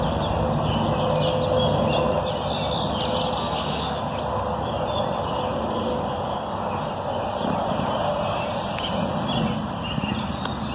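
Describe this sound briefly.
Outdoor ambience: small birds chirping now and then over a steady low background noise.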